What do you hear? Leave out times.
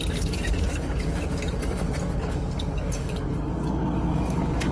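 Water trickling and dripping into a stainless-steel kitchen sink, faint, with a few knocks and clatters.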